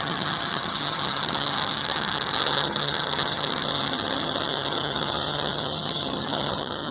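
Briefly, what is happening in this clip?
The refurbished air-cooled flat-four engine of a 1972 Volkswagen Type 2 bus idling steadily.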